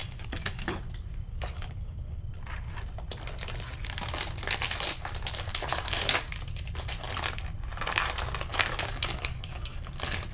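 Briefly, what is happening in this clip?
Clear plastic toy packaging crinkling and crackling irregularly as it is handled and opened by hand.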